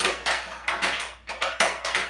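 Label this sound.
dishes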